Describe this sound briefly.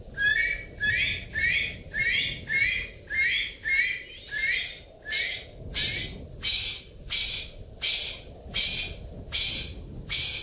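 Male golden pheasant calling.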